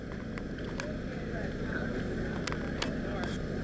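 Steady low outdoor rumble with faint background voices, broken by a few sharp clicks, one about a second in and two close together near three seconds.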